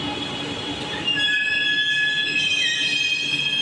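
Chennai Metro train (Alstom Metropolis) moving along the platform, a steady rumble with several high-pitched squealing tones coming in just over a second in; one of them slides upward near the end.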